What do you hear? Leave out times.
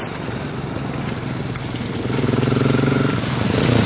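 Motorcycle engine running and approaching, getting steadily louder.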